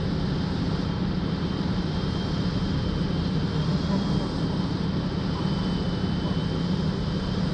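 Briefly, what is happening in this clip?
Van's RV-12's Rotax 912 engine and propeller running at a steady speed, with a thin high whine held over the drone.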